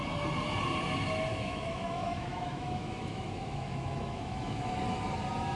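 DB Regio Bombardier Talent 2 (class 442) electric multiple unit pulling out, its traction motors and inverters whining in several tones that rise slowly in pitch as it gathers speed. Under the whine is a steady rumble of wheels on rail.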